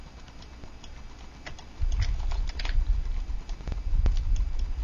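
Scattered clicks of a computer mouse and keyboard on a desk, with a low rumble underneath from about two seconds in.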